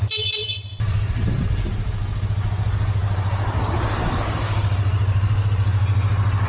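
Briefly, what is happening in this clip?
Yamaha MT-25's parallel-twin engine idling steadily.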